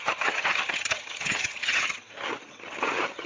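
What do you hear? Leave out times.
Refrozen block ice coated in matcha tea powder being bitten and chewed.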